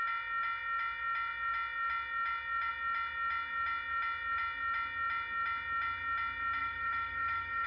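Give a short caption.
Level-crossing alarm bell ringing in a fast, even rhythm.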